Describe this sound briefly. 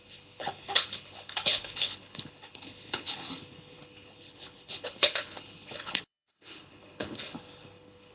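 A kitchen knife cutting and peeling a honey pumpkin against a wooden tray.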